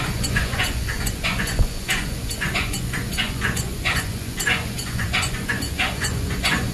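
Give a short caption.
French clock's recoil escapement ticking: the steel pallets strike the brass escape wheel in a faint, rapid, even rhythm.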